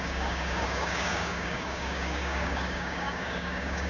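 Road traffic heard from a moving vehicle: a steady low engine hum under road noise, with oncoming vehicles passing, swelling slightly about a second in.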